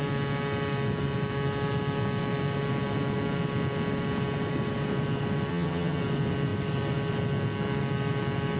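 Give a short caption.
Sunnysky 2216 KV1250 brushless electric motor turning an APC 9x6 propeller on a Mini Talon RC plane in flight: a steady, many-toned whine over air rush, picked up by a camera on the plane.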